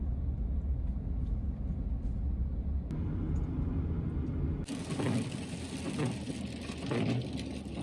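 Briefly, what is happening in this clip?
Steady low road and engine rumble heard inside a moving car's cabin. It changes abruptly a few times between clips.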